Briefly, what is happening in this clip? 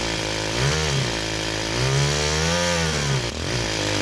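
Toyan FS-S100A single-cylinder four-stroke nitro engine running, holding a steady idle broken by quick throttle blips that rise and fall in pitch.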